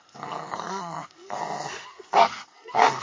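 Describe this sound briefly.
Blue nose pit bull growling and barking in repeated short bursts while tugging hard at a hanging rope.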